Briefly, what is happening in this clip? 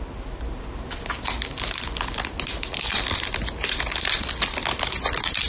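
A 2020 Panini Diamond Kings trading-card pack wrapper being torn open and crinkled by hand.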